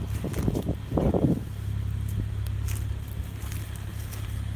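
A motor running steadily with a low, even hum, and a short, louder burst of rustling noise about a second in.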